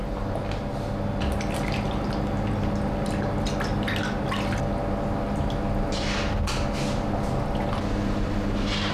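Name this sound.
pouring water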